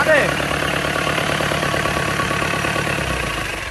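FAW 498 four-cylinder turbo diesel engine idling steadily and very smoothly ("quá êm"). Near the end it winds down and stops as it is shut off after its test run.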